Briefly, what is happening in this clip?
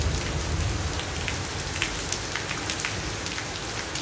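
Steady, gentle rain falling on a garden and nearby roofs, heard from under a covered porch.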